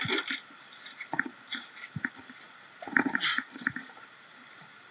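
Irregular knocks and clicks of river stones and gravel being dug with a shovel in shallow river water, with a few brief splashes and sloshes.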